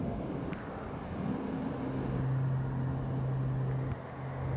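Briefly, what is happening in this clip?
Loud, steady rush of falling and splashing water.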